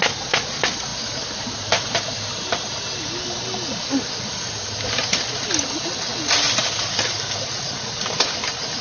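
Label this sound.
twigs snapping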